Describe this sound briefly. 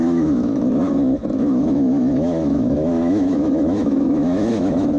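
Dirt bike engine running under throttle on a rough trail, its pitch rising and falling as the rider works the throttle.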